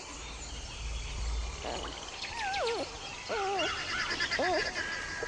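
Giant panda chirping: short, wavy, whistle-like calls that fall in pitch, coming about a second apart. Fainter high bird-like twittering and a brief low rumble sit behind them.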